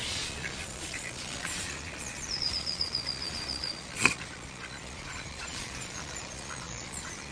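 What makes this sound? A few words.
songbird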